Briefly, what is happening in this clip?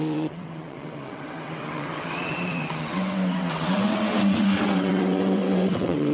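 Mitsubishi Lancer Evolution's turbocharged four-cylinder engine at full throttle, driven hard through the gears. The pitch repeatedly climbs and drops at each gear change as the car passes.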